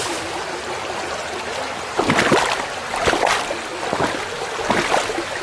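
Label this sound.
footsteps in water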